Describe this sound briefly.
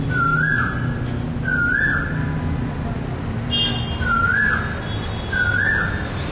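A bird calling.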